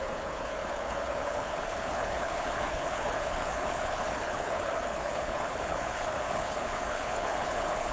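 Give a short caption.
A steady ambient drone: a sustained tone that slowly rises a little in pitch over an even hiss.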